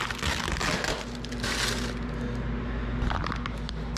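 Clear plastic sheeting crinkling as it is handled for about two seconds, then a few separate crackles near the end, over a steady low hum.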